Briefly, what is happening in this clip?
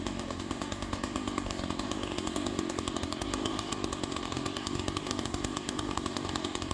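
Gasoline chainsaw revving up and down several times.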